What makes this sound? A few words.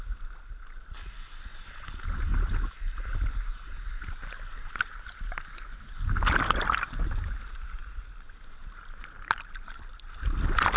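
water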